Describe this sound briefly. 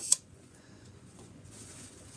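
Copal-SV leaf shutter of a Yashica-44 twin-lens reflex being cocked and released over and over: a series of sharp metallic clicks, some in quick pairs.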